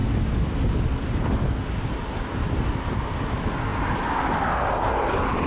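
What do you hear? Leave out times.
Wind rumbling steadily on the microphone of a moving bicycle. Over it.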